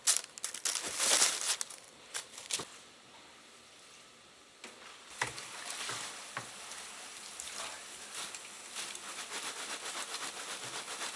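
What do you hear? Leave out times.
Fried round donuts clattering as they are tipped out of a wire mesh strainer onto paper-lined wooden trays, in a few loud tumbling bursts. Between the bursts come quick clicks of metal tongs and donuts dropping onto the trays.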